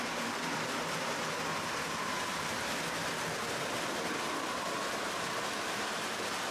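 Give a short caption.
Steady rushing rolling noise of O gauge three-rail model trains running on metal track, with a faint wavering motor whine in it.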